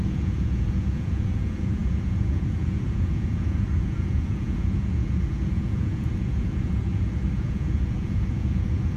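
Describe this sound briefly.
Steady cabin noise of a Boeing 777-300 airliner on descent, heard from a window seat: a low rumble of engines and airflow with a faint high whine.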